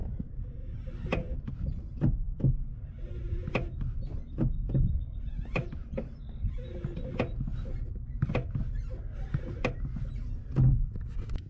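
Clutch pedal of a 1995 Nissan Hardbody pickup being pushed in and let back up by hand, giving a sharp click with the strokes, roughly once a second, from a part not yet traced. A louder thump comes near the end.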